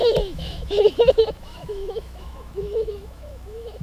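A young child laughing and babbling in a string of short bursts, loudest in the first second or so.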